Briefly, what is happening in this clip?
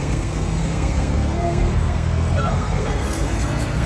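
A motor vehicle's engine running at idle.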